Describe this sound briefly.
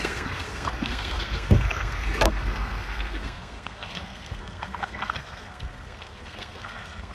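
Kayak paddles dipping and splashing with water lapping and trickling around inflatable kayaks on a slow river, with small scattered drips and splashes.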